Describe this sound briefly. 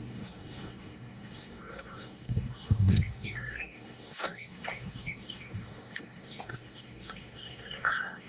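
Insects chirring steadily in high-pitched, unbroken tones.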